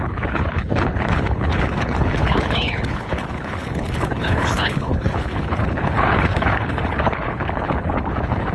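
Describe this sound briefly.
Wind buffeting the phone's microphone on a high open gallery, a steady rushing rumble, with indistinct voices talking under it.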